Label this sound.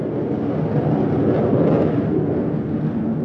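engine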